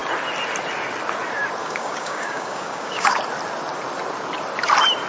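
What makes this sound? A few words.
animal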